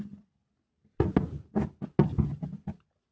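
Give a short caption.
Wooden plow plane and small hand tools handled and set down on a wooden workbench: a short clatter.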